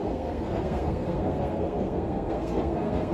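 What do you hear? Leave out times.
Inside an MBTA Orange Line 01200-series subway car built by Hawker Siddeley, riding along: a steady, loud rumble of wheels and running gear, with a few faint knocks over the rails.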